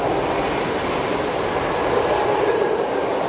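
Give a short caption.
Airport Express Class 71 electric train passing through the station at speed.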